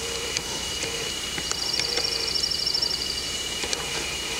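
A songbird's rapid, high-pitched trill lasting about two seconds, starting a couple of seconds in, over a faint steady high whine and outdoor background noise.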